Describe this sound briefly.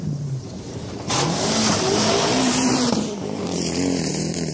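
Rallycross car engine revving hard on a loose dirt-and-gravel course.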